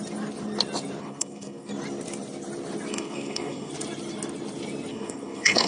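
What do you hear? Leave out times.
Garlic cloves being peeled with a small knife on a plastic cutting board: faint scattered ticks and scrapes over a low steady hum.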